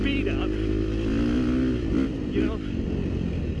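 KTM 350 XC-F's single-cylinder four-stroke engine running as the dirt bike is ridden along a rough dirt trail, its pitch rising and falling with the throttle.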